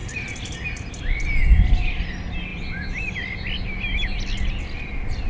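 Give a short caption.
A dense chorus of small birds chirping and warbling over a low rumble.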